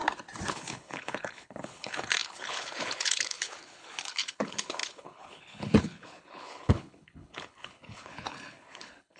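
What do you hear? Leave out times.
Handling noise.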